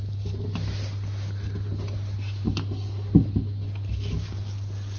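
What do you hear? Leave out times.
A steady low hum throughout, with scattered light knocks and rustles of objects being handled on a shelf.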